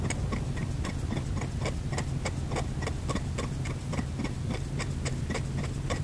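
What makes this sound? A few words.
ticking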